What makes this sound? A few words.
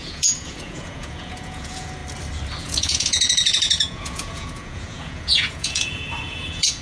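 lovebird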